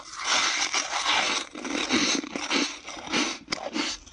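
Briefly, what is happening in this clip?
Metal spoon scraping and scooping thick, fluffy freezer frost: a dense run of crisp crunches and scrapes.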